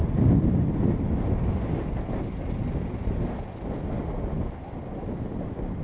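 Steady low rumble of wind buffeting the microphone and road noise from a bicycle riding along a paved road, swelling briefly about half a second in.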